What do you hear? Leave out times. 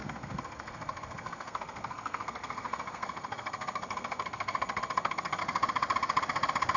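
Miniature steam locomotive approaching and passing with its riding cars.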